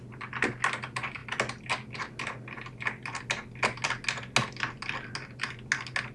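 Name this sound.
computer case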